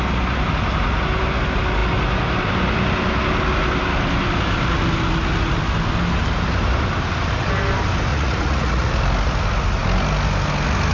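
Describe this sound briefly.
Diesel engines of a line of farm tractors driving past one after another at close range, running steadily.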